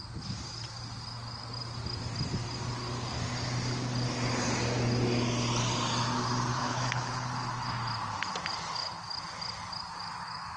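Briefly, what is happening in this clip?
Crickets chirping in the grass: a steady run of evenly spaced high-pitched pulses.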